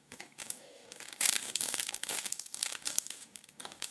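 Foil wrapper of a trading card pack crinkling and tearing as it is pulled open by hand. A few faint rustles at first, then a dense crackle from about one and a half seconds in.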